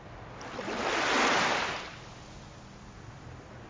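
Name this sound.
ocean waves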